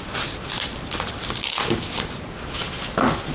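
Protective wrapping sheet crinkling and rustling as hands peel it off a foam RC-plane elevator, in a string of short, sharp crackles, loudest about two seconds in and again a little after three seconds.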